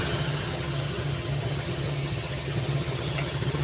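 Motorcycle engine idling steadily, with an even, fast pulse.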